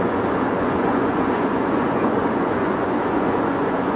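Steady road noise of a moving car mixed with the rumble of a double-stack freight train rolling alongside.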